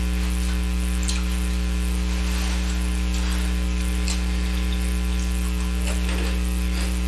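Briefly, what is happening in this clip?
Steady electrical mains hum with its stacked overtones, picked up in the recording.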